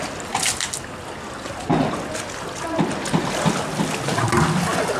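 Polar bears splashing in a pool: water sloshing with a few sharper splashes, the loudest about four and a half seconds in, over faint onlookers' voices.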